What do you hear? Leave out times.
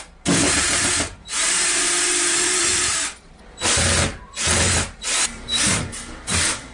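Cordless drill-driver driving screws through a metal wall rail.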